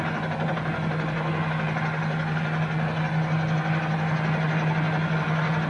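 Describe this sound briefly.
Aircraft engine running steadily in the cabin during flight, a continuous loud drone with a strong low hum.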